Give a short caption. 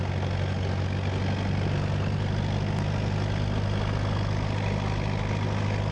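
Cessna 172's piston engine and propeller running steadily at low power while the plane taxis, heard from inside the cabin as a constant, unchanging drone.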